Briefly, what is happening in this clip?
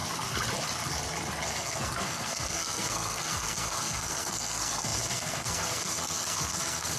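Hot water running steadily from a tub spout, its stream splashing into a drinking glass held under it and into the tub below.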